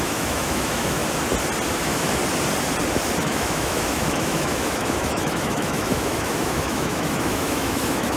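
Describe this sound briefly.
Thunderstorm.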